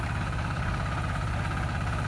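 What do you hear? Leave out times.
Walk-behind two-row reaper binder (model 4K-50) with its engine running steadily under load as it cuts and binds wheat.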